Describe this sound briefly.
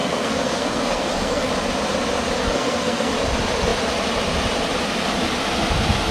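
Small waterfall splashing into a pool: a steady rush of falling water.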